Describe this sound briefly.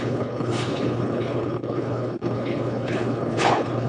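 Hand tools and metal parts clinking and knocking now and then while someone works in a car's engine bay, a handful of sharp clicks spread irregularly over a steady droning hum.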